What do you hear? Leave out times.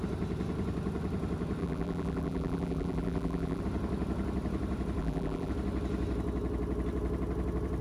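LG DirectDrive front-loading washing machine turning its drum, loaded with a heavy, water-soaked carpet: a steady mechanical hum with faint motor whine that drifts slowly in pitch.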